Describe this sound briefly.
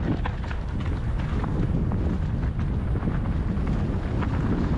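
Wind rushing over a helmet-mounted camera's microphone as a mountain bike rolls down a dirt trail, with many short clicks and knocks from the tyres and bike going over the bumpy ground.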